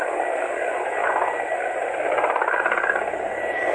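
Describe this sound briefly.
Navy helicopter flying at a distance, heard through a phone video as a steady rushing noise with a thin steady whistle.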